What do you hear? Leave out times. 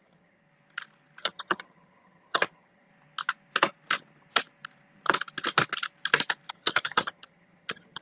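Computer keyboard typing in irregular bursts of keystrokes with pauses between.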